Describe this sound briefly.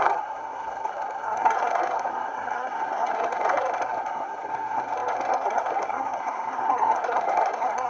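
Class 37 model locomotive's DCC sound decoder playing a recorded English Electric diesel engine through its small under-fan speaker: the engine idles with a rattling clatter.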